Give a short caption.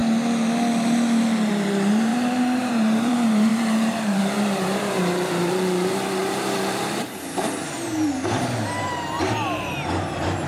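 Super stock pulling tractor's turbocharged diesel engine running flat out under load with a steady, slightly wavering note.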